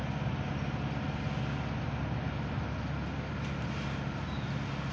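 Steady road and engine rumble heard from inside a moving car's cabin, with a passenger train running alongside the road.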